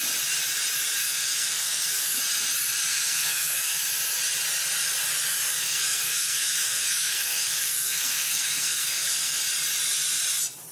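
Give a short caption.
Compressed-air blow gun hissing steadily as it blows across wet poured epoxy to move the colours.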